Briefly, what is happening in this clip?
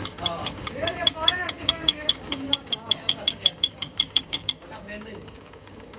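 Metal lathe work.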